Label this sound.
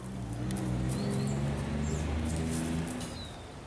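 vehicle engine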